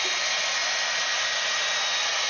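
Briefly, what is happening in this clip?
Handheld hair dryer blowing steadily: a loud, even rush of air with a thin, high, steady whine from its fan motor.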